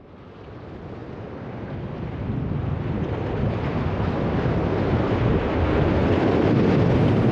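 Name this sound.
ocean waves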